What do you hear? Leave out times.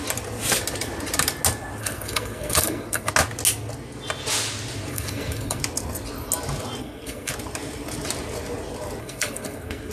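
Irregular sharp plastic clicks and taps from a thin metal pry tool working along the keyboard edge of a Toshiba Satellite C660 laptop, scattered at uneven intervals.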